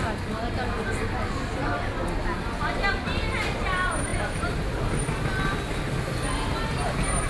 From the Plaza to the underground mall department stores, The crowd, Binaural recording, Zoom H6+ Soundman OKM II